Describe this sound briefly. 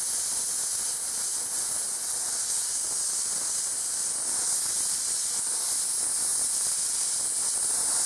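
Hand-held plasma cutter cutting through metal plate: the torch gives a steady, high hiss as the arc runs along the cut.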